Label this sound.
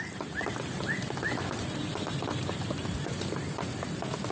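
bird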